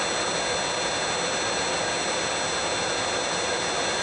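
Allis-Chalmers 15 HP electric motor running steadily on a variable-frequency drive: an even running noise with several steady high-pitched whining tones over it. It sounds pretty healthy with its windings freshly dried out.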